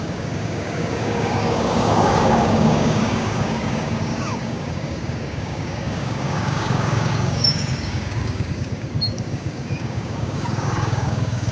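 Road traffic going by: three vehicles pass, each swelling and fading, loudest about two, seven and eleven seconds in. A quick run of high rising chirps sounds right at the start.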